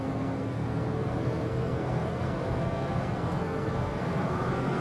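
Chrysler 300S's 5.7-litre Hemi V8 at full throttle in a wide-open acceleration run, the engine note steady and its pitch slowly rising as the car gathers speed, heard from inside the cabin.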